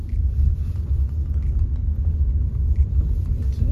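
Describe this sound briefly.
Car's low road rumble from inside the cabin while driving over a rough, potholed road, with a few knocks from the jolts.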